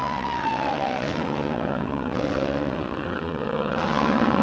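Propeller aircraft engines droning steadily, louder near the end, with a single falling tone in the first second.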